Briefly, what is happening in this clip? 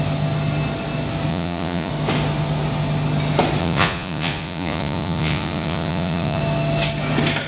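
HDPE bottle blow molding machine running.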